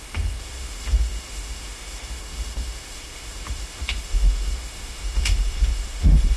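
Scattered sharp clicks and rustling as plastic interior trim on a BMW E39 dashboard is handled, over a low rumble.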